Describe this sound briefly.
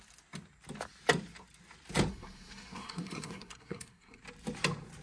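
Hands working inside a washing machine's back, taking out the motor control board's plastic casing: irregular plastic clicks, rattles and knocks, with several sharp knocks.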